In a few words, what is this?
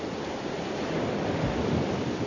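rushing noise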